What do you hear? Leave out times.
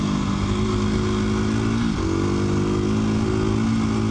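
KTM 350 EXC-F dual-sport motorcycle's single-cylinder four-stroke engine running steadily under way on a dirt trail.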